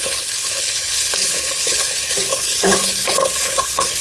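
Sliced white onion rings sizzling as they fry in a non-stick pan without oil, stirred with a spatula. In the second half there are several sharp knocks as the spatula strikes the pan, the loudest near the end.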